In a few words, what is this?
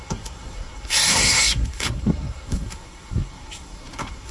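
drill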